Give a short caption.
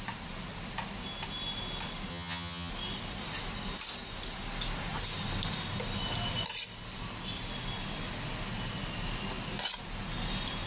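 Steady low background rumble, with a few sharp clicks.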